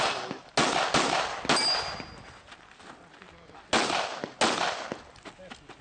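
Pistol shots in a practical shooting stage: four quick shots, a pause of about two seconds while the shooter moves, then two more, each with a short echo. A brief metallic ring follows the fourth shot, a steel target being hit.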